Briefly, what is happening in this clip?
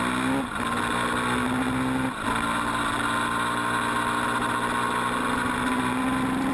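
KTM RC8R's V-twin engine at high revs, heard onboard during a fast lap.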